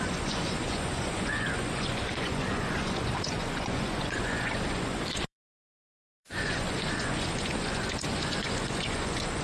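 A man chewing and crunching the bones of a small roasted quail, with sharp cracks every so often. Short bird calls repeat in the background. The sound cuts out to dead silence for about a second halfway through.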